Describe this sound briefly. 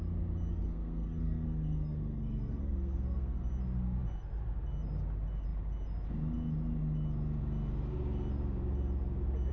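Kenworth prime mover's diesel engine, heard from inside the cab, pulling a loaded road train up through the gears. The engine note climbs.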